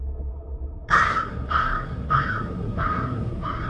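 A bird calling five times in a row, starting about a second in, with roughly one call every 0.6 seconds.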